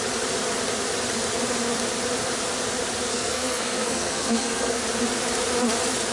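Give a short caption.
Honeybee swarm buzzing steadily: the low, even hum of many bees flying around the swarm box.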